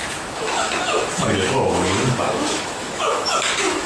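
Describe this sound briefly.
Small dog whining and whimpering, in a couple of bouts, with low voices alongside.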